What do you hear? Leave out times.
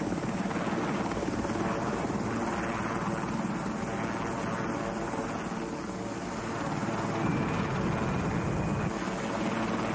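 Large helicopter's rotor and engines running steadily while it flies and hovers, with a dense low rotor beat and turbine noise.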